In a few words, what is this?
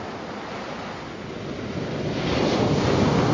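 ocean waves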